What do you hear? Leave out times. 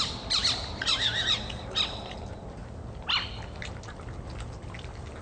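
Repeated harsh, hissing screech calls, which the uploader takes to be a juvenile little owl's. They come in runs of several short calls.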